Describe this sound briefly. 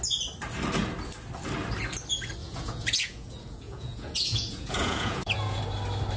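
A lovebird flapping its wings in a wire cage, in short repeated flurries, with brief high squeaks among them.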